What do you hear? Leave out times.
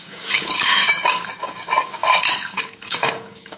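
Fingers scraping and knocking around a stainless steel bowl, wiping up the last of the food: irregular clinks and scrapes, some leaving the bowl ringing briefly.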